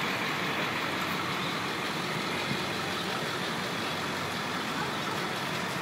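Steady city street ambience: a constant, even rumble and hiss with no distinct events standing out.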